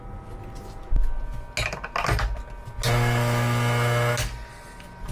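Clicks and metal clatter of an espresso portafilter being handled, then the Gaggia Classic Pro's vibratory pump buzzing for about a second and a half with water hissing through the group head, then more clicks as the portafilter is locked into the group.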